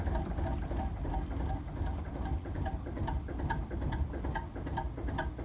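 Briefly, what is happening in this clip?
Lister JP2 two-cylinder diesel of a narrowboat running with a steady, even beat.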